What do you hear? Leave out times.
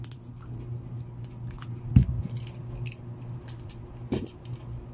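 Scattered light knocks, taps and short scrapes of a smartphone being handled and pressed down on a silicone repair mat.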